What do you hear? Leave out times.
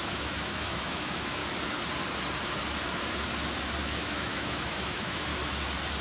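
Steady hiss of a multi-jet gas ring burner heating a steel rebar, with an uneven low rumble underneath.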